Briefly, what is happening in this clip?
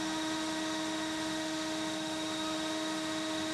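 Sandblasting cabinet switched on.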